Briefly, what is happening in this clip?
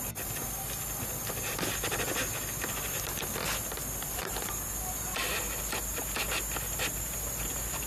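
Steady high-pitched drone of insects.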